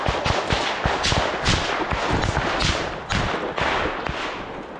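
Leaves and branches rustling with twigs cracking and snapping as someone pushes through dense undergrowth: a steady rustle broken by sharp cracks at an irregular two or three a second.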